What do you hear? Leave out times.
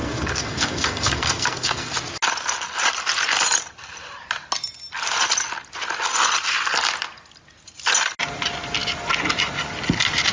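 Small metal screws and springs clinking and scraping against each other, the brush and the basin as they are scrubbed in a basin of dirty cleaning liquid, with many sharp irregular clinks.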